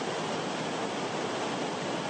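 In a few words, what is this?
river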